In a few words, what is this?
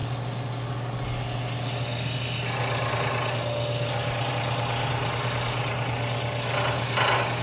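scroll saw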